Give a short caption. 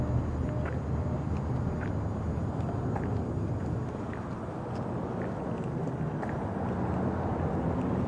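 Outdoor ambience with a steady low hum of distant road traffic.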